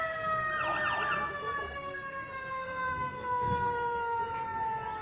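A siren sounding one long, slowly falling tone, winding steadily down in pitch.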